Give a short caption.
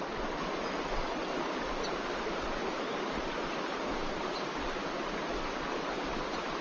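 Steady rush of a river's current flowing past.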